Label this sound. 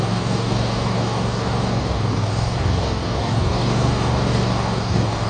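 lawn mower engine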